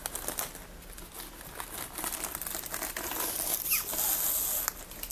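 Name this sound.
plastic bag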